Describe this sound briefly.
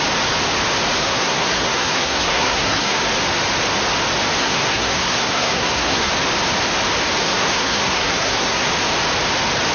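Loud, steady static hiss, even from low to high pitches and unchanging in level, with a faint steady tone running through it.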